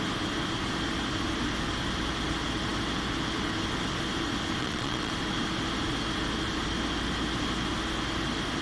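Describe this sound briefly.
Steady drone of an airliner's engines and rushing air, heard from inside the aircraft during its descent, with a steady hum and a fainter high whine over it.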